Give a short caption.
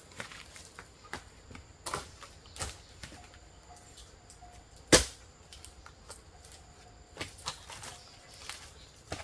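Irregular light knocks and clicks.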